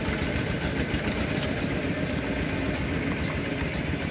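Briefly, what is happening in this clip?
A steady low rumble of unclear source, with light clicks of chickens pecking grain from metal feed pans and a few faint high chick peeps.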